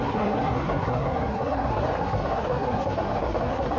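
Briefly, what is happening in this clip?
Class 24 diesel locomotive's Sulzer six-cylinder engine idling at the platform, a steady run with a high whine over the engine note.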